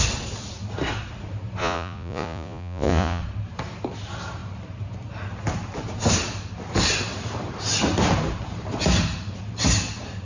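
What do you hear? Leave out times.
Punches and kicks landing on vinyl punching bags, a freestanding Versys VS.BOB dummy and a hanging heavy bag: an irregular series of about a dozen sharp thuds and slaps.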